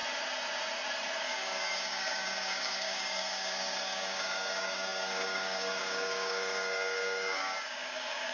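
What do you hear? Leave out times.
CNC router spindle running with a carbide end mill slotting aluminum: a steady whine over cutting noise, without bogging down.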